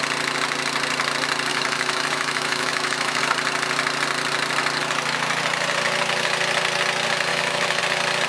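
Craftsman two-stage snowblower's single-cylinder engine running steadily on year-old fuel after a cold start; its tone shifts slightly about five seconds in.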